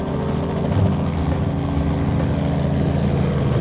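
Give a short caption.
Small helicopter flying low past.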